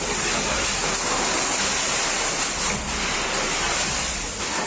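Fireworks on a torito pinto, a bull-shaped frame of fireworks, burning with a dense, steady hiss of spraying sparks and faint crackling.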